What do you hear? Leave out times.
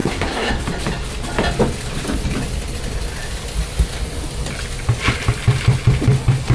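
Ground corn being scraped from a bowl into a pot of water and stirred, a soft wet scratchy sound with scattered small clicks.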